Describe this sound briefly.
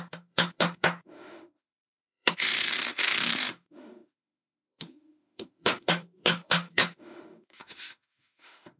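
Small magnetic balls clicking and snapping together in quick sharp clicks.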